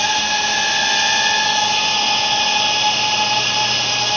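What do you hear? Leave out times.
DJI Avata fitted with an Axisflying 3.5-inch frame.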